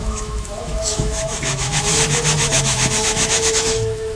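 A steel trowel scraping and rubbing wet cement mix in a mould in fast, even strokes, about eight a second, ending in one sharp knock.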